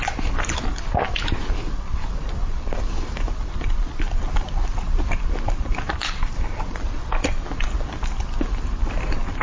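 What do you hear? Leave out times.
Close-miked eating: a person biting into and chewing soft round cakes, with scattered wet mouth clicks and smacks over a steady low hum.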